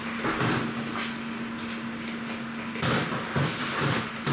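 A handful of sharp knocks and clunks, one about half a second in and four more close together near the end, of household things being handled or shut, over a faint steady hum.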